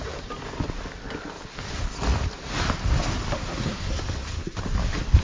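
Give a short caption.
Shoes scuffing and stepping on rock and hands brushing the stone while climbing narrow rock steps.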